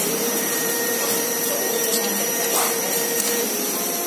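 Steady mechanical whirring noise with a faint steady hum, loud under everything, with a couple of faint short eating sounds as noodles are slurped.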